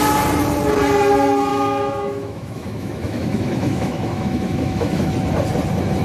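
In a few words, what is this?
train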